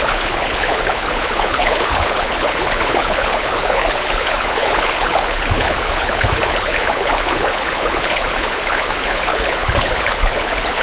pure running water in a little river (center portugal)
Tallinn, Estonia, 10 October, 17:00